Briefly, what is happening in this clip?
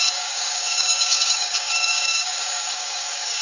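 Dremel rotary tool running at high speed with its bit grinding into aluminum plate: a steady high whine over a rough rasping scrape that flutters as the bit is pressed into the metal.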